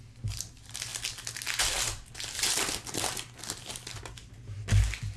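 Foil trading-card pack wrapper being torn open and crinkled by hand, in an irregular crackle, followed by a couple of soft knocks near the end.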